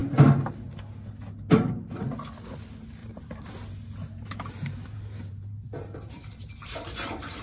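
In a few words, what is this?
water pouring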